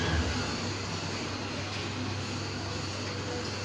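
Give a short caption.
Street traffic noise, steady and even, as a motorcycle and a cycle rickshaw pass.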